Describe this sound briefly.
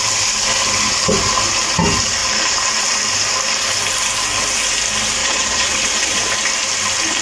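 Chicken pieces frying in oil with onions and ginger-garlic paste in a metal cooking pot (handi), a steady sizzling hiss as they are stirred with a wooden spoon.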